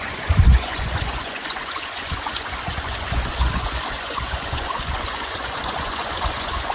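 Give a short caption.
Shallow woodland brook trickling over stones, a steady running-water hiss.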